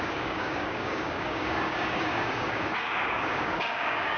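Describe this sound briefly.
Ice-rink game noise during a ringette game: a steady wash of crowd and arena sound.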